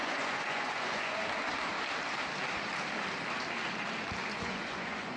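Audience applauding in a large hall, slowly dying down.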